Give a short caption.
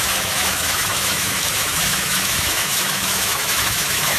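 Small pond fountain spraying a jet of water that splashes steadily onto the pond surface.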